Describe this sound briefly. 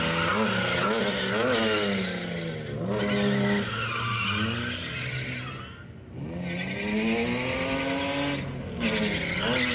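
A car engine revving hard.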